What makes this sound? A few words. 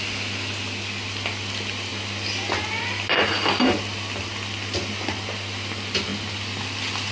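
wok spatula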